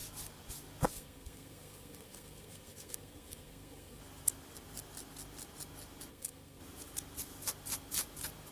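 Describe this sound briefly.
Long fingernails scratching and clicking over a cornrowed scalp: a run of short, sharp scratchy clicks in clusters.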